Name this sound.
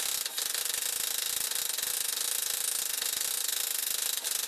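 power hammer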